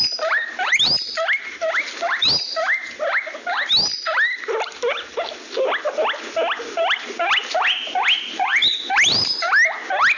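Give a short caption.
Guinea pigs wheeking: a continuous string of loud, high squeals that sweep upward in pitch, overlapping one another, with rapid short chattering squeaks in between. This is the call guinea pigs make to seek attention or food.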